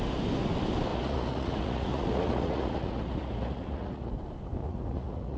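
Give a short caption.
Wind buffeting the action camera's microphone during a paraglider flight: a loud, steady low rumble that rises and falls a little.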